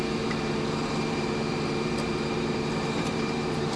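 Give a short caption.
Sawmill's engine running at a steady speed with an even drone.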